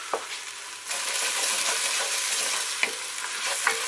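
Curry paste of onion, garlic, ginger, curry powder and tomato paste sizzling in hot oil in a stainless steel pot, stirred with a wooden spatula that scrapes the pan bottom. The sizzle grows louder about a second in. This is the frying-down stage, which runs until the oil separates from the paste with a crackling sound.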